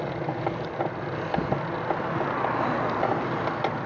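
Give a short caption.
Road bicycle climbing, heard from a camera mounted on the bike: steady drivetrain and tyre noise with frequent small clicks and rattles.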